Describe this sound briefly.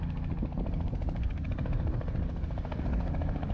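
Robinson helicopter on a slow, steep approach to land, its steady rotor and engine drone growing gradually louder as it comes nearer.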